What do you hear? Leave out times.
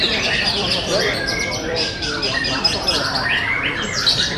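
White-rumped shamas (murai batu) and other caged songbirds singing at once in a contest, a dense, unbroken tangle of loud whistles, rapid trills and chattering phrases.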